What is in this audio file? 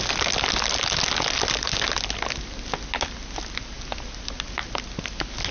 Sound effects > Human sounds and actions
RAINCOAT FOLEY AKG-C414 02
Unprocessed, Clean Thin-Sheet plastic polythene poncho Raincoat foley with various movements recorded in studio with an AKG-C414 XL- II condenser microphone (Cardioid Configuration). Recording done in Reaper 7.42. Recording is done very close to the microphone, so you may have to do a highpass and reduce volume for most purposes. Recommended use is to take small bits from the longer sound to suggest movement. Recorded at the World University of Design sound studio, Sonipat, Delhi NCR, India.
crumple, foley, plastic, polythene, poncho, raincoat